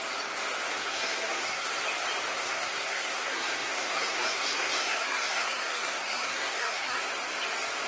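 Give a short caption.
Steady forest ambience: an even drone of insects with a few faint, brief bird calls.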